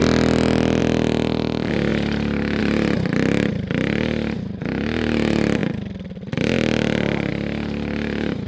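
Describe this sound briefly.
Tillotson 225cc single-cylinder racing engine on a Trailmaster MB200 mini bike revving hard while the rear tyre spins in a burnout on wet dirt and grass.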